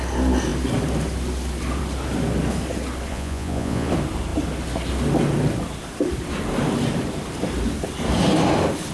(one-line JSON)
{"title": "What do cows dream of? (Mühlviertel, Austria) - What do cows dream of? (schuettelgrat)", "date": "2004-07-18 00:20:00", "description": "Schlafende Kühe im Stall; Night on a farm.", "latitude": "48.57", "longitude": "14.55", "altitude": "766", "timezone": "Europe/Vienna"}